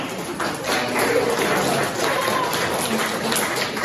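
A small group applauding, scattered hand claps with a few voices among them.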